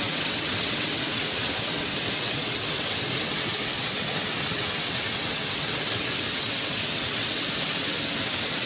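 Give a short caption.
Water rushing steadily out of a stone watermill's wheel chamber, the stream's flow released after turning the mill wheel.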